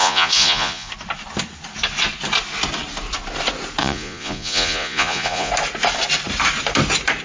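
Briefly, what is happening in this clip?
Hands handling electrical wires and tucking them along the plastic roof trim of a UTV cab: irregular soft clicks, taps and rubbing, with a few sharper knocks.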